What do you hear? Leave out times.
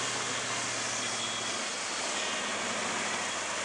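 Chevrolet 4x4 truck's engine running steadily as the truck drives slowly along a muddy trail, a steady low hum under a noisy wash of sound.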